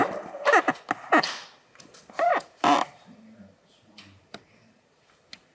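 Short bursts of laughter and voices in a meeting room, then a few faint clicks.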